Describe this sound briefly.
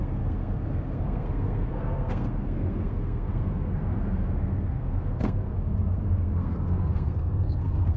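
Diesel engine of a de-icing truck running at idle, a steady low rumble, with a few sharp clicks over it.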